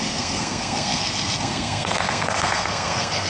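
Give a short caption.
Burning fire hoop wicks whooshing as the hoop spins, over a steady rushing background.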